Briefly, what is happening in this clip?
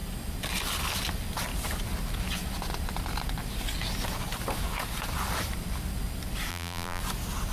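Photobook pages being turned by hand, paper rustling and flicking in several short bursts over a low steady room hum.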